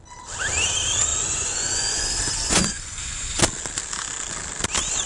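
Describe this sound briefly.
Onboard sound of an Ansmann SC4 RC short-course truck.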